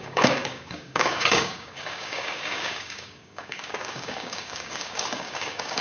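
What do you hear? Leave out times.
Household items being set down and handled on kitchen cabinet shelves.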